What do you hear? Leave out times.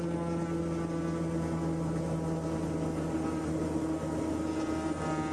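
Turboprop engine running at high power, about 80% torque, on a ground run-up, heard from inside the cockpit.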